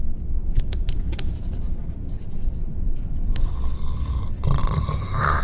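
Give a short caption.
Pencils scratching on paper in a quiet room.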